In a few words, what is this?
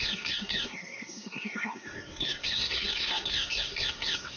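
parakeet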